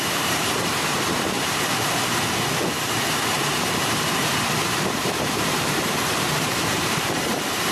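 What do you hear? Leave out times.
Steady loud rush of air streaming past a glider's cockpit in flight, with a faint high whistle that comes and goes.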